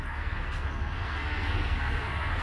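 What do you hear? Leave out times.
Outdoor street ambience beside a road.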